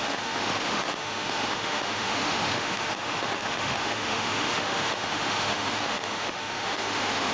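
Fast-flowing floodwater rushing and churning along a street and around a heavy truck's wheels, a steady dense wash of noise. Underneath it, a dump truck's engine runs with a low steady hum.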